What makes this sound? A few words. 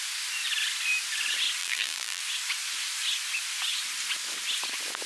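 bird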